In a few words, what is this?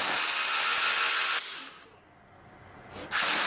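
rotary hammer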